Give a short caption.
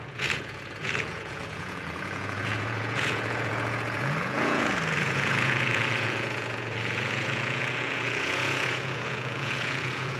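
Full-size demolition derby car engines running and revving hard under load, their pitch rising and falling as the cars push against each other in the mud.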